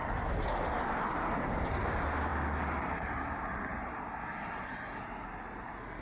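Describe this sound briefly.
A car passing by.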